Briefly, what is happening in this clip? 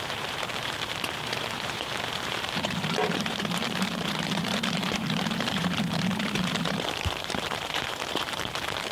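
Rain pattering steadily on the fabric of a pyramid tent, heard from inside.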